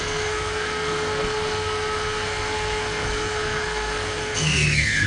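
Table-mounted circular saw running freely at speed with a steady whine. About four seconds in, the blade bites into a block of wood: the sound gets louder and the pitch drops as the motor slows under the load of the cut.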